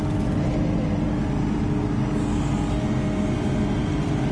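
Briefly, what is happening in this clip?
ASV RT-40 compact track loader's diesel engine running steadily under load, heard from inside the operator's cab. A steady tone sits on top of the engine noise while the loader tracks over sand, grading the driveway.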